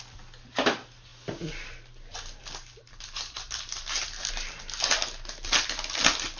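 Foil wrapper of a trading-card pack being torn open and crinkled by hand, in irregular crackling bursts, with a sharp tear about half a second in and a busier run of crinkling in the second half.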